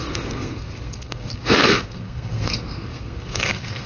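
Paper wrapper of a roll of half-dollar coins being peeled open by hand: faint crinkling and small ticks, with one short, loud burst of noise a little under two seconds in and a smaller one near the end.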